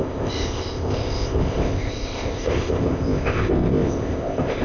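Subway train running, heard from inside the car: a steady low rumble of wheels on the rails, with a brief high squeal about half a second in.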